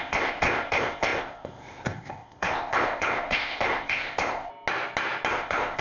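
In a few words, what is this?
hammer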